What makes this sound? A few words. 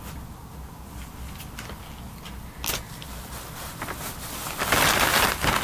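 plastic bag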